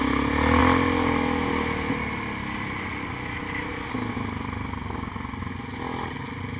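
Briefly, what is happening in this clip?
Quad bike (ATV) engine running as it rides a rough dirt trail, its pitch rising and falling with the throttle, with short knocks and rattles over the bumps.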